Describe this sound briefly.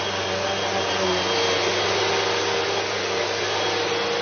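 Bagless upright vacuum cleaner running steadily, pushed back and forth over a rug: a constant rush of air with a thin high whine from the motor, swelling slightly with each stroke.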